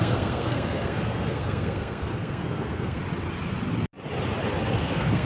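Road traffic noise: a steady rush of passing vehicles. The sound cuts out for an instant about three and a half seconds in.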